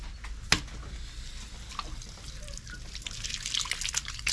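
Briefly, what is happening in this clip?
Wet clay squelching and slapping under a potter's hands as he presses and shapes it on a spinning kick wheel.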